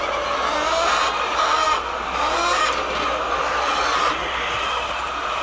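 A flock of white laying hens in their nesting boxes calling continuously, many overlapping voices at once as eggs are taken from under them.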